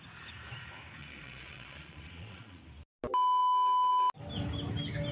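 A TV test-pattern tone: a loud, steady, high beep lasting about a second, just after a brief drop to silence partway through, used as a colour-bars edit transition. Steady outdoor background noise with small chirps runs before and after it.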